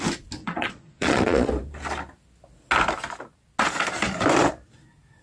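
Clear plastic blister packaging crackling and clattering as a toy bus is handled and taken out of it, in four or five separate bursts with short gaps between them.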